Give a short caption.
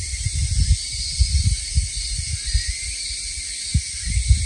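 Outdoor ambience: wind buffeting the microphone in irregular low gusts over a steady high hiss.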